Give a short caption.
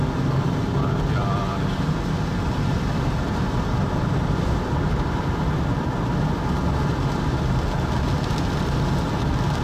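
Steady rumble of road and engine noise from a car driving on a highway.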